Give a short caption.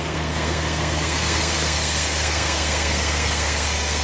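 Sawmill bandsaw running with its band blade cutting through a large log: a steady low drone from the machine's drive under a loud hiss of sawing.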